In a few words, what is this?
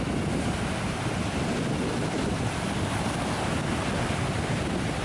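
ocean waves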